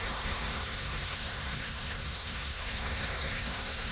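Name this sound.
thickness planer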